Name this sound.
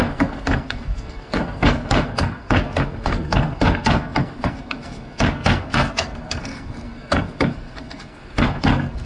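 hammer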